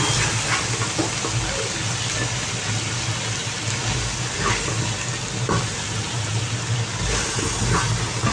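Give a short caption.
Stir-fried tempeh and chillies sizzling in a wok with the stove just switched off, the hiss fading as the pan cools. Now and then a spatula scrapes and knocks against the wok as the food is scooped out.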